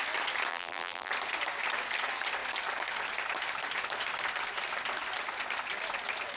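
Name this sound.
applause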